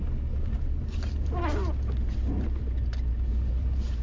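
Ford Explorer 4x4 driving through deep snow, heard from inside the cabin: a steady low rumble of engine and tyres, with scattered knocks and swishes as the truck pushes through the drifts at speed to keep from getting stuck.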